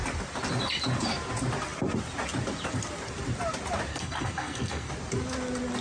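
Spoons clinking and scraping in stainless steel bowls as two people eat, with one sharp louder knock about two seconds in. A dove coos briefly near the end.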